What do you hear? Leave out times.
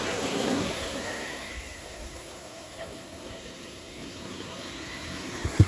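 Small waves breaking and washing up a sandy beach.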